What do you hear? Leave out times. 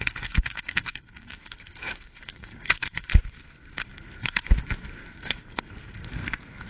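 Snow crackling and scraping under a rider's edges while descending a powder slope, in a dense, irregular run of crunches, with wind noise rumbling on the camera's microphone.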